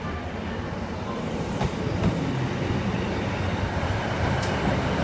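Class 156 Sprinter diesel multiple unit pulling into the platform, its Cummins diesel engine rumbling and growing louder as the cab passes close by. A few sharp clicks come through partway in, most clearly around two seconds in.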